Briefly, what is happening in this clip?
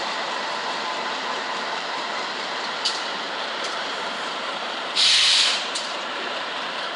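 BNSF freight train with several diesel locomotives passing, a steady train noise with irregular sharp clicks.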